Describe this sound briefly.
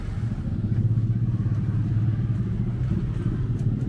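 Truck engine running, a steady low rumble.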